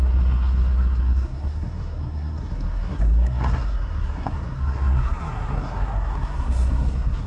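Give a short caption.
Jeep engine and drivetrain running with a low rumble while it reverses slowly out of shallow water, heard from inside the cabin.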